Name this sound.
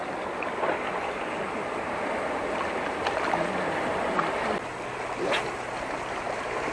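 sea waves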